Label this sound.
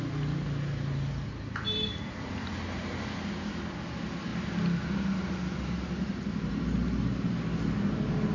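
traffic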